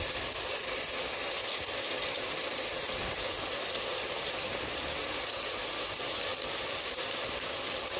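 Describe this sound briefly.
Diced chicken and potatoes frying in oil in a pot.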